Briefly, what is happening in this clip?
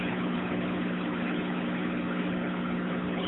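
Background room tone.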